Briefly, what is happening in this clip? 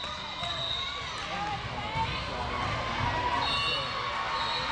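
Busy indoor volleyball gym: many overlapping voices of players and spectators, and volleyballs being hit and bouncing off the hard court floor, echoing in the large hall.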